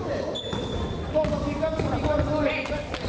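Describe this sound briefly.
Basketballs bouncing on a wooden gym floor during a scrimmage, with players' voices calling out, all echoing in a large hall.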